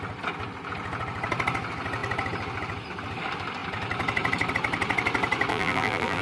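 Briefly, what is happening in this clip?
Swaraj 735 FE tractor's three-cylinder diesel engine running under load while it pulls a reversible plough through soil. The sound comes in several short stretches broken by brief silences.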